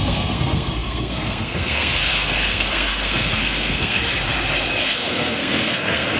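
Jet airliner engines running: a steady roar. It gets a stronger high-pitched hiss from about one and a half seconds in, and its deep rumble fades out about four and a half seconds in.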